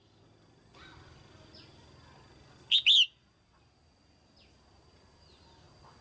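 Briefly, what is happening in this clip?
Female red-whiskered bulbul calling.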